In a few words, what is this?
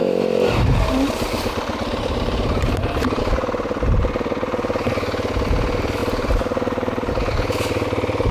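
dirt bike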